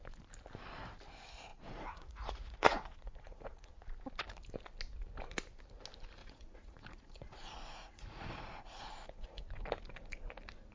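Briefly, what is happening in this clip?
Close-miked eating of fufu dipped in ogbono soup: chewing and wet mouth sounds.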